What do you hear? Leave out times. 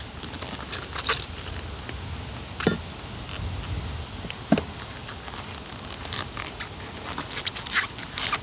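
Metal hive tool prying and scraping between the wooden frames of a beehive box, working them loose: scattered clicks, cracks and scrapes, with a low wind rumble on the microphone.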